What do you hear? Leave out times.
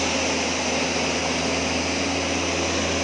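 JCB JS200 excavator's diesel engine running with a steady, deep drone.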